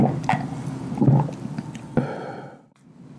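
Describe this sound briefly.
A few loud, close gulps as a drink is swallowed. After a short break comes a run of wet, sticky clicks and squishes as a wooden fork cuts and scoops through cheesy lasagna in a foil tray.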